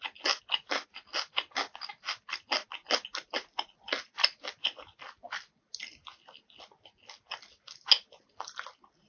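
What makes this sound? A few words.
chewing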